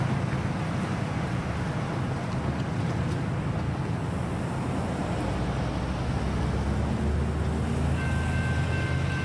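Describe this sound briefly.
Road traffic rumbling through an intersection.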